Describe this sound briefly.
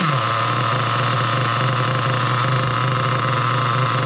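Nitro RC car's glow engine running just after starting.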